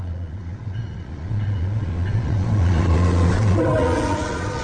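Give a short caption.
BNSF diesel freight locomotive sounding its multi-note air horn in five blasts.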